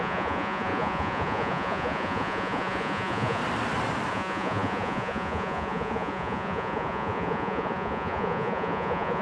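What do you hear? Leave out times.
Loud, steady road-traffic noise inside a road tunnel: the continuous rush of passing cars and engines.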